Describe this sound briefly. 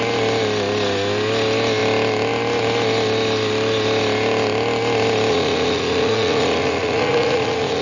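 Backpack brush cutter engine running at high revs as its metal blade cuts tough, dense grass, a steady high engine note.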